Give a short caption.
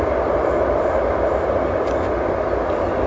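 Steady rumble and rushing noise of an Airbus A319-100 jet airliner's engines and airflow.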